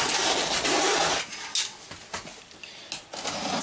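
Box cutter slicing through packing tape and cardboard on a large shipping box: a rasping scrape for about the first second, then a few sharp clicks and softer scrapes of cardboard.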